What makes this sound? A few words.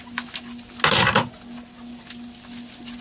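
dishes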